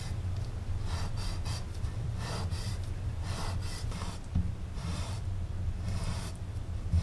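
Chinese cleaver scoring a pig kidney on a wooden cutting board: short slicing strokes, irregular at about one or two a second, with the blade scraping the board, over a steady low hum.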